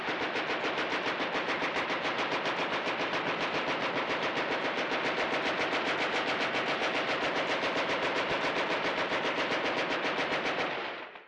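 Machine gun firing one long continuous burst of rapid, evenly spaced shots, trailing off about 10.5 seconds in.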